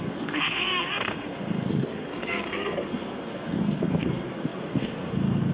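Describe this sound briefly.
Domestic cat vocalising.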